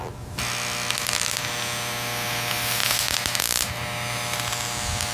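A small electric motor starts buzzing steadily about half a second in, with a few clicks and a short louder burst a little before the middle.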